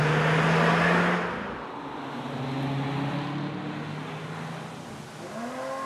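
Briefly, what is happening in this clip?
Lotus Exige Sport 350's supercharged 3.5-litre V6 driven hard. The engine pitch climbs again and again through the gears, dropping between climbs for shifts and braking.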